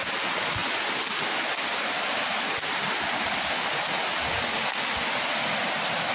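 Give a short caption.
Steady rush of flowing water from the hill stream.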